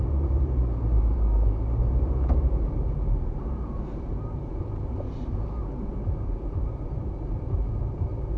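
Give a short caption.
Road and engine noise inside a moving car's cabin.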